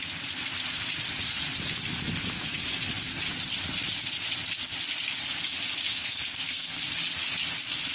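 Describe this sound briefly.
Heavy rain pouring steadily onto roofs and a flooded street, an even, unbroken downpour.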